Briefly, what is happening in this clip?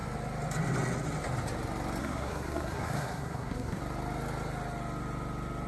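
Bolens 1250 garden tractor's engine running steadily while it works a front loader.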